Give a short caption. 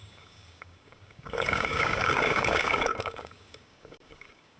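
A scuba diver breathing through a regulator underwater: bursts of exhaled bubbles gurgle and hiss.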